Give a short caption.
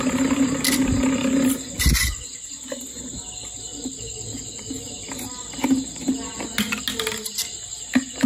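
Small DC motor spinning a propeller cut from a plastic bottle, a steady whirring hum.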